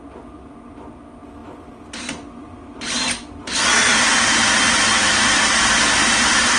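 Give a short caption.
Cordless drill drilling a hole into the steel bearing race inside a Freelander 2 rear differential casing. Two short blips of the trigger come first.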